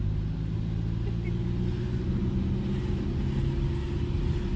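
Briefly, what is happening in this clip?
Steady engine and road noise of a moving car, heard from inside its cabin.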